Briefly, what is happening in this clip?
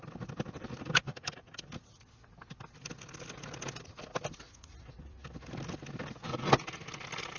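Screwdriver and small screws working on the metal end plate of a Line6 FB4 foot pedal's aluminium case as it is screwed back together: scattered small metallic clicks and scrapes, with a few sharper clicks among them.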